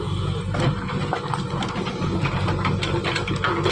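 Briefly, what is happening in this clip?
JCB backhoe loader's diesel engine running steadily under load as the backhoe bucket digs into rocky ground, with repeated knocks and clatter of stones and metal throughout.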